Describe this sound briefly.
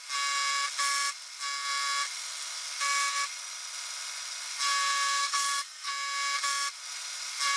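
Vertical milling machine running with a ball-nosed end mill cutting brass.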